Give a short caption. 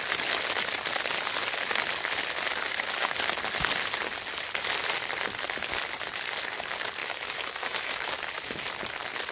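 Rain falling on a Vango tent's flysheet, heard from inside the tent as a dense, steady hiss of countless small drop hits.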